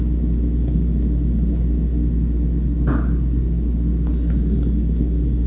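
Steady low background hum, with a few faint ticks and a brief soft rustle about two and a half seconds in.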